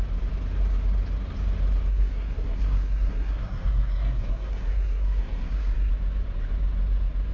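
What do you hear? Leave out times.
Semi-truck's diesel engine running at low revs, a steady low rumble heard from inside the cab during slow manoeuvring, with a few faint clicks.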